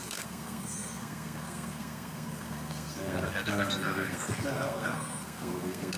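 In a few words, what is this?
outdoor ambience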